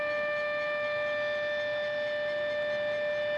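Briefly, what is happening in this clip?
Fire station siren sounding a long ceremonial blast.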